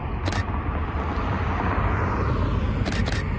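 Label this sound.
camera shutter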